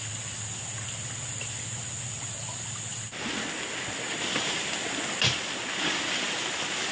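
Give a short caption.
Flowing river water, a steady rush.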